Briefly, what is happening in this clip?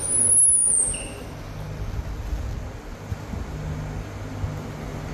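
Baby macaque giving very high-pitched squeals.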